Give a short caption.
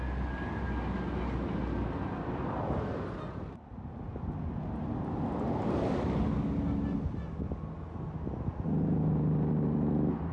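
Heavy truck running on the road with a steady low engine rumble and traffic passing.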